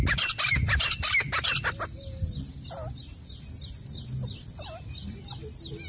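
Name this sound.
francolin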